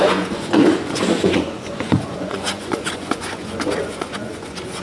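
Trading cards being flipped through by hand, card stock sliding and snapping as each card is moved to the back of the pack. A couple of louder snaps come in the first half, then lighter, sparser clicks.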